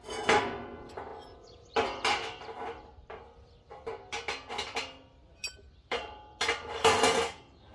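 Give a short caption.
Steel parts clanking and being knocked against each other, a string of sharp ringing metallic strikes.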